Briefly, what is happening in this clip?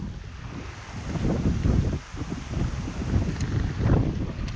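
Wind buffeting the camera microphone in uneven gusts, over the rush of a shallow river.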